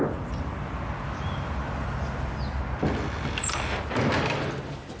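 Car doors shutting: two quick thumps at the start and a louder one about four seconds in, over a low steady rumble of street traffic.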